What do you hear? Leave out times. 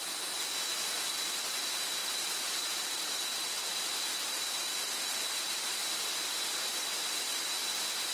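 Rushing water of a river cascading over rocks in a small waterfall: a dense, steady roar of white water that does not change. A thin, steady high-pitched tone sits over it.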